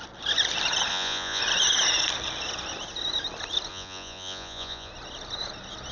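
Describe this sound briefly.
High-pitched whine of a 1/18-scale 4WD electric RC buggy's motor and drivetrain, rising and falling in pitch as the throttle is worked.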